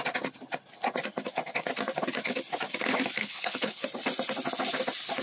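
Pieces of raw chicken fat crackling and sizzling in a hot non-stick frying pan as they begin to render down into frying fat. The crackle grows denser and hissier from about one and a half seconds in.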